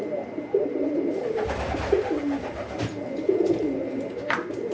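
Pigeon cooing continuously in low, wavering tones, with a few light clicks over it.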